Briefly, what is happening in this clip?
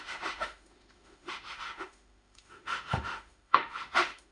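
Kitchen knife slicing raw chicken breast into cubes on a plastic cutting board: six short runs of cutting strokes.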